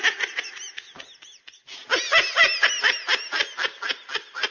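A person laughing hard in rapid bursts of about five or six a second, in two long runs with a short break about a second in.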